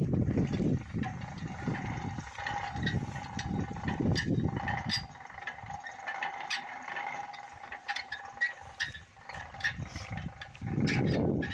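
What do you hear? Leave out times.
Borewell pump lifting machine running, its electric motor and gearing giving a steady whine as the pump's pipe is hauled up out of the borewell, with scattered metallic clicks and knocks.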